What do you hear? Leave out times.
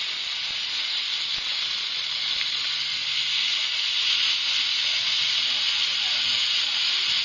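Angle grinder fitted with a chainsaw attachment, running steadily while its chain cuts through a mango branch, a loud, even hissing noise.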